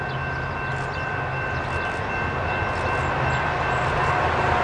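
Diesel train approaching in the distance, its low engine hum and rail noise slowly growing louder, with two faint steady high-pitched tones over it.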